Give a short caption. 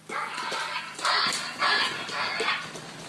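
Recorded dog barks played through a cell phone speaker.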